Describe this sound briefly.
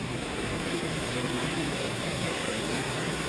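Junkers Ju 52 trimotor in level cruising flight: its radial engines and the rushing airflow blend into one steady, even noise with no distinct engine beat.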